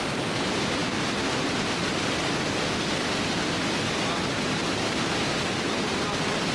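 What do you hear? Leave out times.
Steady rush of river water pouring over a weir.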